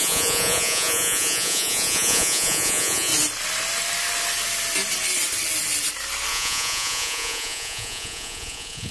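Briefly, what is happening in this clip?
Angle grinder with a cutting disc cutting through a car's sheet-steel rear back panel, its pitch rising and falling as the disc loads up in the cut.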